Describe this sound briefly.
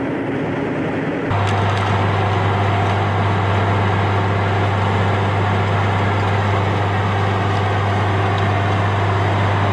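Large whole-tree chipper's engine running steadily as a loader feeds bamboo stems into it for chipping.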